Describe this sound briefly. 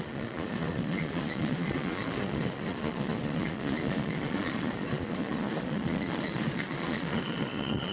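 Deutsche Bahn ICE high-speed train rolling past a platform: a steady rumble of wheels on rail with light clicking over the rail joints.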